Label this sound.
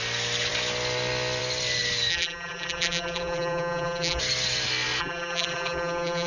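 brush cutter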